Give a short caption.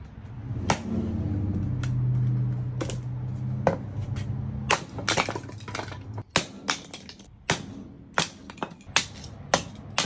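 TBS Grizedale hatchet, a 500 g forged carbon-steel head on a hickory handle, chopping and splitting kindling on a stump chopping block.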